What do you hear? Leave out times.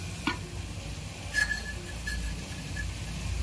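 A wooden spatula stirs a thick tomato-onion masala in an aluminium pressure cooker, with scattered scrapes and taps against the pan. The masala sizzles gently in the oil as the freshly added spice powders fry.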